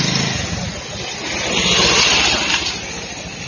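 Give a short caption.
Road traffic going past.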